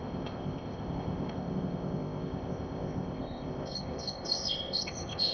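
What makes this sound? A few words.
osprey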